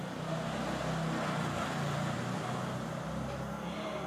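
A road vehicle passing by: a rushing noise with a low rumble that swells to its loudest about one and a half seconds in, then slowly fades.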